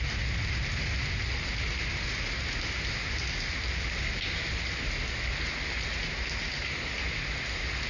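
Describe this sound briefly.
Heavy rain pouring onto paving, a steady dense hiss.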